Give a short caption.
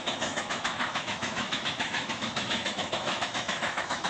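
Steam locomotive working hard as it approaches and passes, a fast, even beat of exhaust chuffs over steam hiss.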